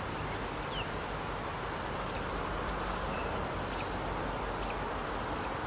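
Norfolk Southern diesel locomotive running with a steady low rumble. Insects chirp over it in an even rhythm, with a few short bird chirps.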